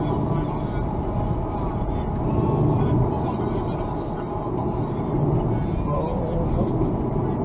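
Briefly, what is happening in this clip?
Steady engine and tyre noise heard inside a car cruising at around 70 km/h, with faint talk underneath.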